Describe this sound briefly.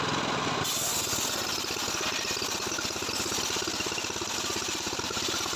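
Engine-driven homemade circular sawmill running steadily while its blade rips a mahogany log lengthwise.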